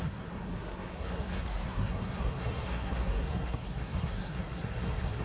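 Freight train passing, with a steady low rumble of wheels on rail. A diesel locomotive's engine drone fades out right at the start.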